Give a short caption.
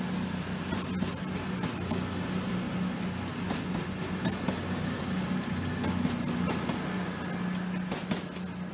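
CrossCountry Voyager diesel multiple unit pulling away.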